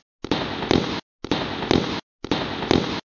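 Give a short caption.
Iskra 'Czesc' 100-shot, 30 mm fireworks cake firing.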